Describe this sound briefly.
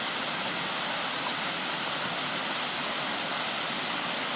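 Forest stream rushing and splashing over rocks and small waterfalls, a steady, full roar of water.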